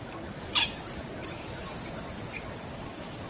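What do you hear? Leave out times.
Insects shrilling in a steady, high-pitched drone throughout, with a few short sharp clicks.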